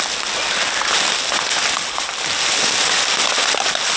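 Plastic rubbish sacks rustling and crinkling under a gloved hand as litter is handled into them, a dense crackle with many small sharp clicks that grows louder toward the end.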